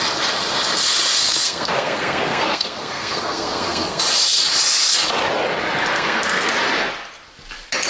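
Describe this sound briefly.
Gas torch flame hissing loudly, with crackling pops, as it heats a rusted, seized exhaust flange bolt and nut to red heat.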